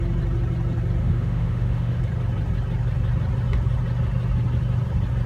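Car engine running at low, steady revs, a constant low hum heard from inside the cabin.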